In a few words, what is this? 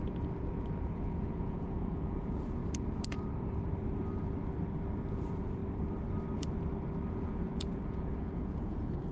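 mechanical drone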